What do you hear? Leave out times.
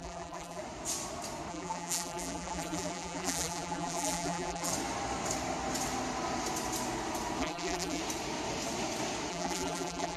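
Diesel-hauled passenger train passing through a station.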